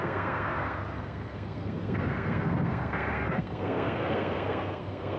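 Wartime newsreel battle soundtrack: a rough, continuous rumble of explosions and gunfire.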